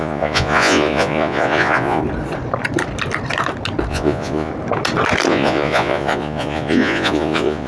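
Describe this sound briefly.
Pani puri being eaten close to the microphone: hollow fried puris cracked and crunched, with wet chewing.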